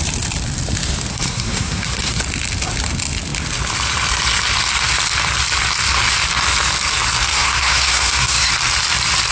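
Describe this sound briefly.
Homemade sausages frying in melted pork lard in a wide pan over a wood fire: the fat sizzles steadily.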